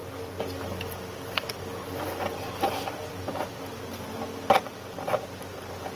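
Phone handling noise: scattered taps and knocks on the phone held close to its microphone, the loudest at the start and twice about four to five seconds in, over a steady low hum.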